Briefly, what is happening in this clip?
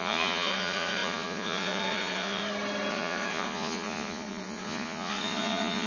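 Industrial robot palletizing cell running: a steady low machine drone, with a higher whir that rises and fades as the robot arm and its suction-cup gripper move.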